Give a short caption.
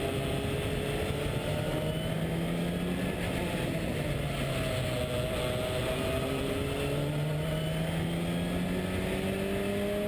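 March 83S Sports 2000 race car's Ford 2.0-litre four-cylinder engine running hard, heard onboard from the open cockpit with heavy wind noise.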